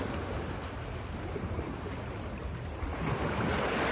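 Steady rush of sea surf and wind buffeting the microphone, swelling about three seconds in.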